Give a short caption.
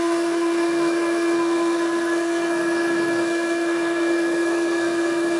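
Shop vac motor running steadily with a constant whine, pulling a vacuum on the engine's crankcase so the oil is held in the pan while the drain plug is out.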